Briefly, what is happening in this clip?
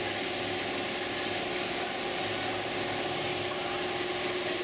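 Richpeace L1500 high-speed multi-head quilting machine running and stitching: a steady mechanical noise with a constant hum underneath.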